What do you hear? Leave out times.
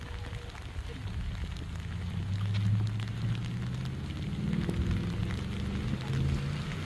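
Steady rain falling.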